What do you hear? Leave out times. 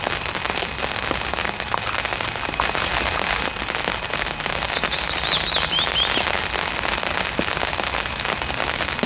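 Continuous dense crackling patter made of many small clicks.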